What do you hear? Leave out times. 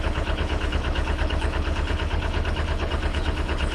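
Narrowboat's inboard engine running steadily under way, a deep, even beat heard from on board.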